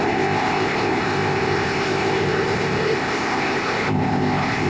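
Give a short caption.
A car's engine held at high revs through a long burnout, the revs dropping briefly and climbing back several times, over the steady rush of the spinning rear tyres.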